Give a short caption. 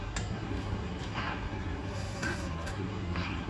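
Light clicks and clinks of kitchen utensils and dishes being handled, a few scattered strokes over a steady low hum.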